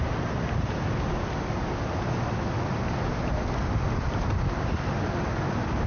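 Wind on the camera's microphone: a steady low rumble with a light hiss above it.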